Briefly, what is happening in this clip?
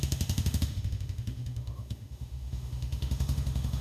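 A motorcycle engine running with a rapid, even thudding exhaust beat as the bike rides along. It grows louder and fades several times.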